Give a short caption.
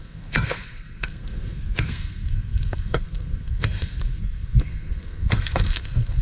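A heavy blade chopping into a raw buffalo leg and bone on a wooden log.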